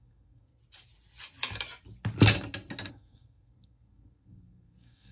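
Wooden spatulas knocking and rubbing against each other as they are handled: a short cluster of clacks and rustles, with one sharper knock about two seconds in.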